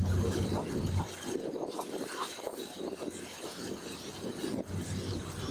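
Passenger train running, heard from inside the carriage: a steady rattle and rubbing of the coaches and wheels on the rails. A low hum cuts out about a second in.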